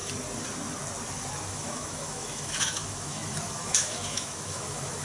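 Balls of batter deep-frying in a small saucepan of hot oil, a steady sizzle, with a few sharp clicks of a metal spoon against the pan as more batter is spooned in, at the start and again about three and four seconds in.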